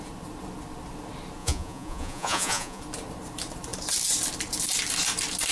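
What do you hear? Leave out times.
Hockey trading cards being handled and sorted on a desk.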